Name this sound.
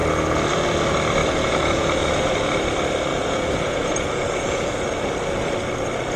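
motorcycle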